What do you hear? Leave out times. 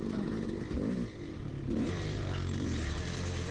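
Yamaha YZ250 two-stroke dirt bike engine revving hard and easing off over and over.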